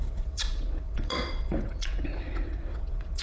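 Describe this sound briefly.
Someone chewing pomelo, with a fork and spoon clicking and scraping on a plate at irregular intervals, over a faint steady hum.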